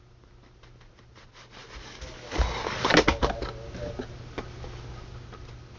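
Packaging being handled: a cardboard box and a foil-lined plastic bag rustling and crinkling in a run of small clicks, with a dense burst of crackling and a low knock about three seconds in. A steady low hum runs underneath.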